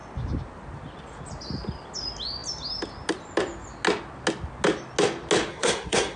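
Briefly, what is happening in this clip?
Small hammer striking the wooden panels of a bird box.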